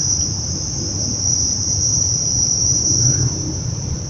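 Crickets chirring in a steady, unbroken high-pitched chorus.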